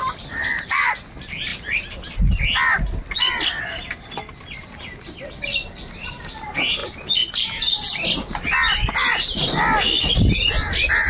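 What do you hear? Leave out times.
A flock of house crows cawing, many harsh calls overlapping and coming in clusters, with several bursts of wing flapping as birds take off from the food.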